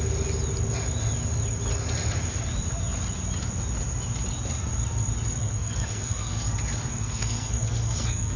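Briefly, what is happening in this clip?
Steady, high-pitched insect chorus, a continuous shrill trill that doesn't let up, over a low steady rumble.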